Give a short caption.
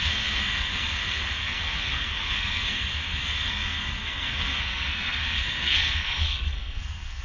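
Wind rushing over the microphone in flight under a speedwing: steady low buffeting with a hiss on top.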